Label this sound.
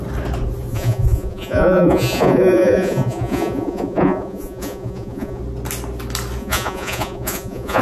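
plastic bag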